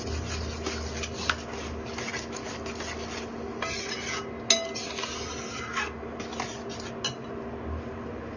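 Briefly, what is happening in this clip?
Steel spoon clinking and scraping against a steel bowl and a stainless steel pan as cashew paste is scraped out and stirred into thick gravy, with irregular clinks throughout. A steady low hum runs underneath.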